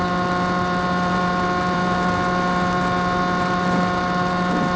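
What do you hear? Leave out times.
Drifter ultralight's engine and propeller running steadily in flight, a constant droning note.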